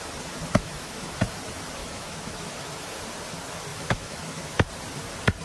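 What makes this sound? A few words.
knocks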